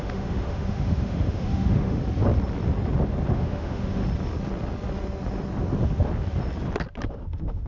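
Steady outdoor rumble with a faint hum and wind on the microphone, broken by a sharp knock about two and a half seconds in and a smaller one a second later; the sound breaks up and cuts out near the end.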